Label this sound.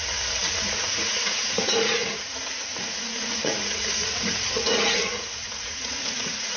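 frying food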